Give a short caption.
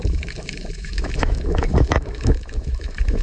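Underwater ambience heard through an action camera's housing: a continuous muffled rush and gurgle of moving water with a low rumble, dotted with many small clicks and crackles.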